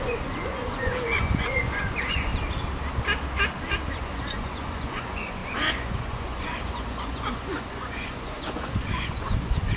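Mallard ducklings peeping over and over in short, high notes, mixed with a few lower calls from the adult mallards in the first couple of seconds and brief splashes in the water.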